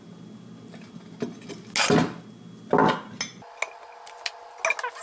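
Two loud metallic clanks about a second apart, with a few lighter clicks: a metal lamp base and fittings knocking together and against the table while the lamp is being taken apart.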